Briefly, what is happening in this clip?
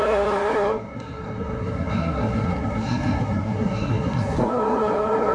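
Nathan P3 three-chime locomotive air horn sounded in a string of blasts of different lengths.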